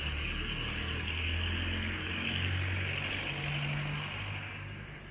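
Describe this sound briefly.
Road traffic passing close by on a city street: cars and motorcycles going past one after another, their engine and tyre noise swelling and fading.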